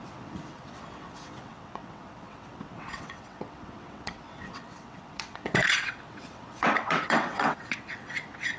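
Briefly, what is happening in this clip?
Hands opening a small round lidded case and handling the keycap inside: a scattered series of sharp clicks, clacks and taps of hard parts knocking together.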